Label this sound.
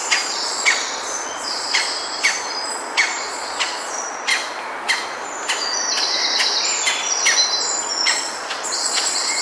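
woodpecker chick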